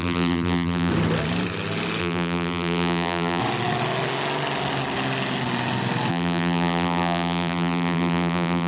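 Engines of several small demolition derby cars running and revving, a steady loud engine sound whose pitch wavers up and down.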